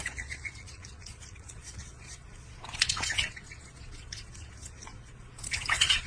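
A cat lapping water from a stainless steel bowl: a quick run of small dripping laps, with louder spells at the start, about halfway through, and near the end.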